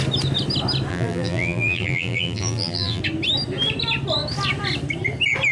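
Oriental magpie-robin singing: a rapid, varied run of short chirps and quick whistled notes, over a steady low hum.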